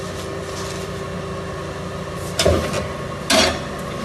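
A metal pan being put back into an oven: two sharp, ringing knocks about a second apart in the second half, as the oven door and pan rack are handled, over a steady background hum.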